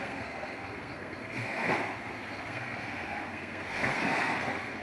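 Small sea waves washing in against a rocky shore, swelling twice, with a steady hiss of water between.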